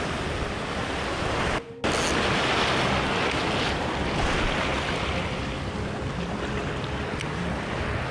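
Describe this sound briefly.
Small waves breaking and washing through shallow surf, with wind on the microphone.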